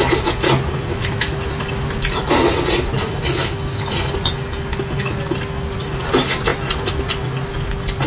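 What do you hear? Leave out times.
Close-up eating of spicy braised fish: scattered clicks of chopsticks against the platter and bowl, with chewing and lip-smacking mouth sounds, over a steady faint hum.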